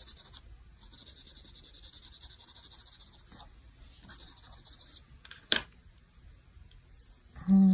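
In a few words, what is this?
crayon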